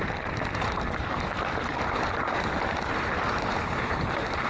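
Mountain bike rolling over a gravel path: a steady crunch of tyres on stones, with many small clicks and rattles scattered through it.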